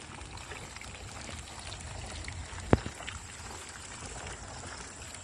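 Flock of Muscovy ducks dabbling and slurping wet mash from feed trays, a steady wet sloshing noise, with one sharp click about three seconds in.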